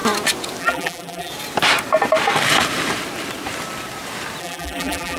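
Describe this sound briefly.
Potatoes cut with a knife and the pieces dropped into a metal bowl.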